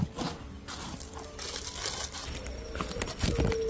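Soft rustling and crinkling handling noises with a few light knocks, the loudest a little past three seconds in, over a faint steady hum.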